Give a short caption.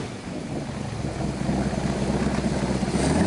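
A 1976 Sidewinder jet boat's 455 Oldsmobile V8 running under way, its pitch rising on the throttle several times.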